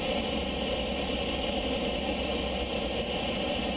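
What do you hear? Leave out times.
Small propeller plane's engine droning steadily, heard inside the cockpit.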